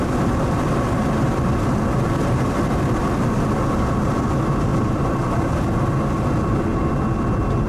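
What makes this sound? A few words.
car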